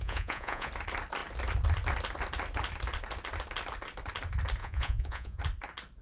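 Audience applause: many people clapping together, thinning out near the end to a few last claps.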